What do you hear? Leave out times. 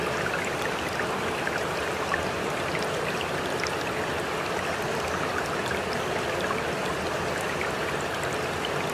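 Steady running-water ambience, stream-like, with scattered faint drip-like ticks and a faint steady tone underneath.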